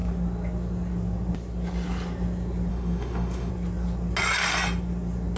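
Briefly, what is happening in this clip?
Metal knife and cake server knocking and scraping on a ceramic plate as a cheesecake is cut and a slice lifted.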